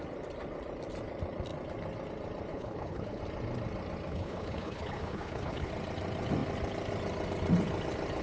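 Engine of a small box-bodied pickup truck running at low speed as it drives closer over a muddy lane, growing gradually louder, with a short thump near the end.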